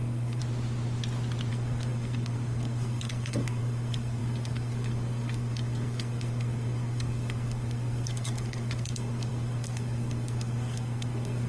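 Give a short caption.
Scattered small clicks and taps of hard plastic parts on a Master Grade Ex-S Gundam model kit as its leg joints are turned and snapped into place by hand.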